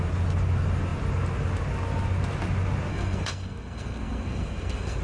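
A steady low mechanical hum, with one sharp click about two-thirds of the way through, after which the hum is weaker.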